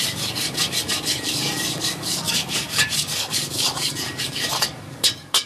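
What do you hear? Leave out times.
Metal ladle scraping around the inside of a wet wok.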